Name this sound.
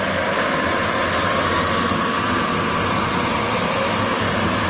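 turbine tractor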